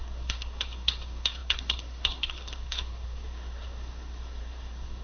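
Computer keyboard being typed on: a quick run of about a dozen keystrokes starting about half a second in and stopping about three seconds in, with a steady low hum underneath.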